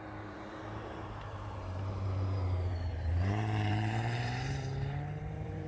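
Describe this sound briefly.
Jeep Wrangler engines working through deep snow: a steady low drone.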